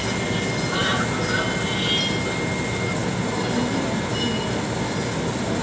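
Steady rushing background noise, with faint, indistinct voices of people nearby about a second into the sound.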